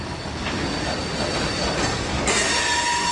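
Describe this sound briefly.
Covered hopper cars of a freight train rolling past with a steady rumble of wheels on rail, and wheel squeal.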